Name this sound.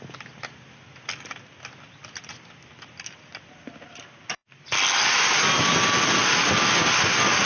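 angle grinder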